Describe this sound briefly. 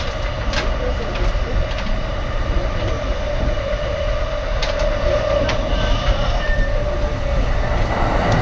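Electric commuter train running at speed, heard from inside the carriage.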